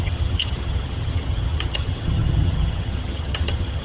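A few faint computer mouse clicks, about two seconds in and again near the end, over quiet room tone.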